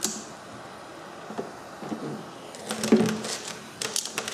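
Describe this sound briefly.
Handheld Bernzomatic propane torch hissing steadily while it heats a plastic grass-catcher chute.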